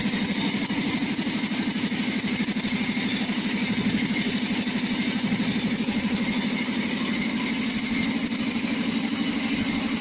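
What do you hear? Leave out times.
5 hp ELGi twin-cylinder V-type borewell compressor pump, driven by an electric motor, running steadily with a rapid, even pulsing and a thin high whine above it.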